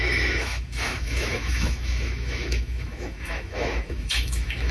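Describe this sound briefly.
Soft wet kissing and lip-smacking mouth sounds close to the microphone.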